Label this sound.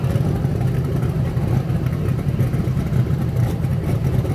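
car engine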